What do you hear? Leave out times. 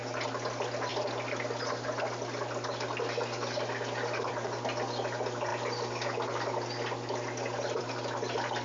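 Electrolux 13 kg washing machine with water running and splashing inside, a steady watery noise with many small splashes over a steady low hum.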